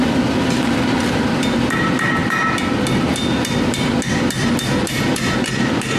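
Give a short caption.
Blacksmith's hand hammer striking hot steel on an anvil, in runs of quick blows with short pauses between, over a steady hum.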